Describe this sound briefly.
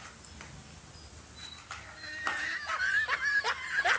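Scattered lip smacks and clicks of eating by hand.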